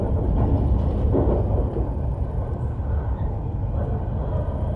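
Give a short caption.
Cabin noise of an E5 series Shinkansen on the move, heard from inside the car: a steady low rumble of the running gear on the rails.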